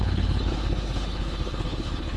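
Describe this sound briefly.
Honda X-ADV 750's parallel-twin engine through an SC-Project titanium slip-on exhaust, riding at low town speed.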